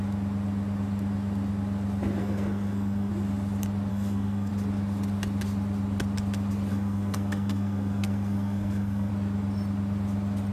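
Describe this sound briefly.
Steady low electrical hum, with scattered faint clicks and rustles of trading cards being handled and stacked.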